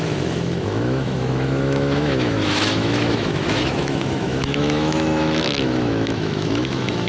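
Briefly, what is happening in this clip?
Pit bike engines racing, their pitch rising and falling again and again as the throttle is opened and closed.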